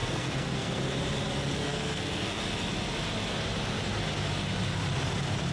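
Jet airliner engines running: a steady rumble with a hiss over it, no change in level.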